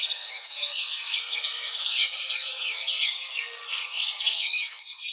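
Birds chirping: many short, high chirps overlapping in a dense chorus.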